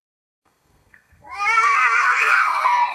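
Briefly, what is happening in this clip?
Domestic cat yowling.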